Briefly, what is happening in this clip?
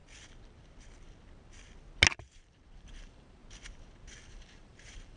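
Footsteps crunching and rustling through dry fallen leaves in irregular steps.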